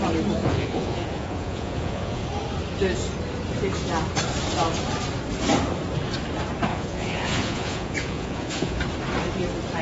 Soundscapes > Indoors
iPhone 6 stereo recording of Dutch walla in a busy bookshop. Cash register can be heard.